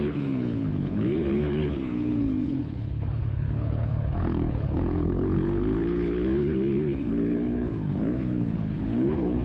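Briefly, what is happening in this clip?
A 2023 Yamaha YZ450F's 450 cc single-cylinder four-stroke engine being ridden hard around a motocross track. The engine revs up and falls back again and again.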